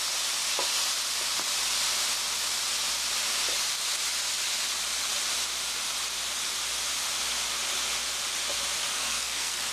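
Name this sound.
frying meat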